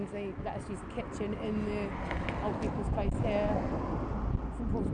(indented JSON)
{
  "title": "Efford Walk Two: Wild food in Efford - Wild food in Efford",
  "date": "2010-09-24 17:40:00",
  "latitude": "50.39",
  "longitude": "-4.11",
  "altitude": "86",
  "timezone": "Europe/London"
}